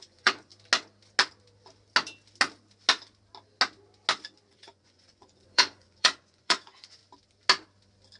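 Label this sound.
mallet and chisel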